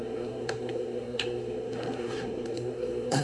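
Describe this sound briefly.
A child's spoon clicking against a soup bowl: a couple of faint taps.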